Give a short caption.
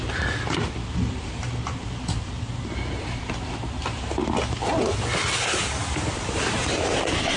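Soft pats, taps and plastic rustles as a baby handles and crawls at an inflatable water play mat.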